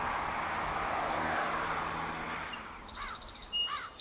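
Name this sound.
car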